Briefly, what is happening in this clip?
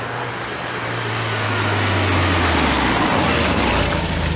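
Škoda Felicia pickup with a home-made exhaust drives up and past.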